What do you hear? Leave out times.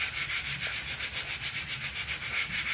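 80-grit sandpaper rubbed back and forth by hand over the scraped aluminum skin of a truck canopy, a steady scratchy rasping of repeated strokes.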